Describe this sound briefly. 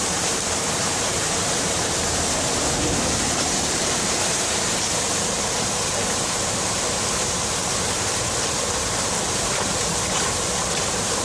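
Muddy floodwater rushing steadily through a clogged concrete culvert grate as debris is cleared from its bars, with a few sharp clicks of debris and stick against the grate.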